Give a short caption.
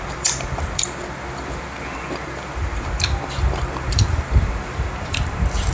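Close-up eating of Indian mango slices: soft wet biting and chewing, with sharp mouth clicks now and then.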